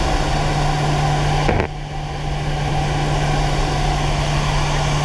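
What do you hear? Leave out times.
Twin turboprop engines and propellers of a Short SC.7 Skyvan heard inside the cockpit in flight.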